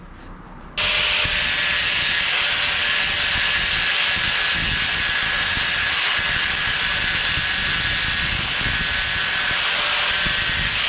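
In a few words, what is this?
angle grinder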